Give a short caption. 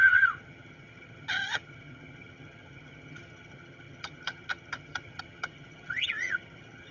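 Indian ringneck parakeet giving a handful of short whistles.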